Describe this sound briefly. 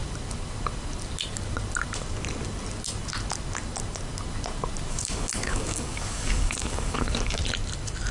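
Close-miked ASMR mouth sounds: irregular wet clicks and pops of the lips and tongue.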